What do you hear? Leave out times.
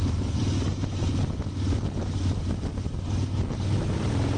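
Harley-Davidson Low Rider's V-twin engine running on the move, picked up by a camera on the bike's frame as a steady low drone.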